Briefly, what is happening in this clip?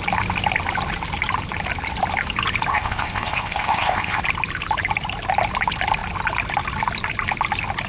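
Small creek trickling over rocks and spilling in a thin fall into a shallow pool: a steady babble of many small splashes and gurgles.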